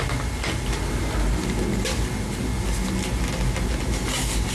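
A few light scattered clicks and taps of plastic cross-stitch frame tubes and elbow connectors being handled and fitted together, with a brief soft rustle near the end.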